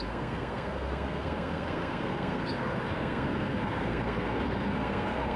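ED4M electric multiple unit approaching from a distance, its running noise of wheels on rail a steady hiss that slowly grows louder. A bird chirps briefly three times.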